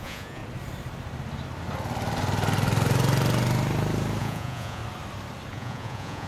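A vehicle's engine passing by, swelling up about one and a half seconds in, loudest a second or so later, then fading away.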